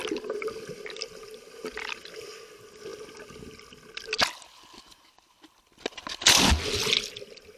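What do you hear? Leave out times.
Swimming-pool water sloshing and splashing around an action camera as it dips in and out of the surface.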